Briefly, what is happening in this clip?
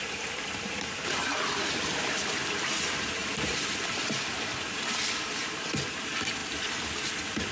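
Chicken pieces cooking in hot oil and liquid in a large aluminium pot: a steady sizzle, with scattered clinks and knocks of a metal ladle against the pot as it is stirred.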